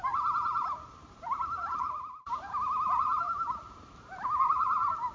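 A bird calling in four quavering phrases, each about a second long, with a rapid wavering in pitch.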